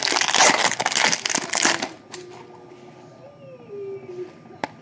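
Foil wrapper of a baseball card pack crinkling loudly as the pack is opened and the cards pulled out, for about the first two seconds, then only faint handling of the cards.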